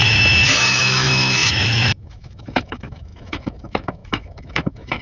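Table saw running and cutting black walnut: a steady motor hum and high whine with the cutting noise swelling twice. About one and a half seconds in it cuts off suddenly, followed by light, irregular knocks of walnut strips being set down and pushed together.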